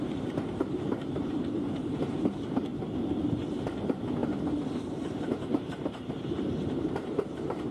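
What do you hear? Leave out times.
Steam-hauled heritage passenger train running at speed, heard from an open carriage window: a steady rumble and rattle of the coaches with the wheels clattering over the rail joints.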